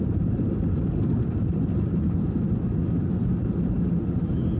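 Airbus A319 accelerating on its takeoff roll, heard inside the cabin: a loud, steady low rumble of the jet engines at takeoff power and the wheels on the runway.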